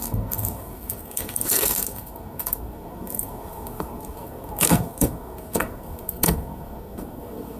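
Scattered sharp clicks and light knocks of wood as a beekeeper works the wooden inner cover of a beehive loose and lifts it off, with a brief rustle of the bee suit. The loudest clicks come in a cluster about five seconds in.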